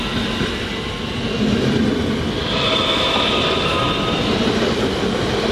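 A Class 442 Talent 2 electric multiple unit runs past close by. There is a steady loud rolling of wheels on the rails, with the electric drive's whine layered over it.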